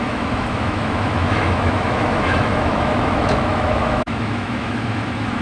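Steady rushing hum, like a fan or motor running, with a low drone underneath; it breaks off for an instant about three and a half seconds in, then carries on.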